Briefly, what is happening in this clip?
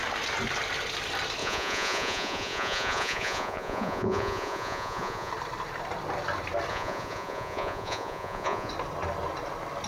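Water gushing and splashing in a drain pipe being flushed during high-pressure cleaning.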